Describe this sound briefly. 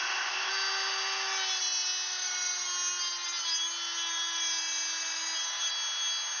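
Heat gun switched on to shrink heat-shrink tubing over a soldered wire joint.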